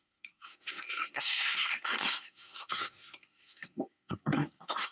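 Paper pages of a picture book being turned by hand: uneven rustling and crinkling in short bursts over several seconds.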